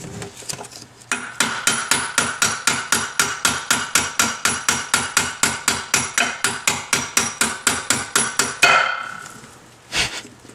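Hammer tapping a pin out of the shifter shaft of an NV3500 manual transmission, about five quick, even metallic taps a second for some seven seconds. It ends on one harder strike that rings briefly, and a single knock follows about a second later.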